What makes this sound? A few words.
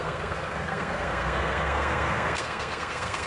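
truck engine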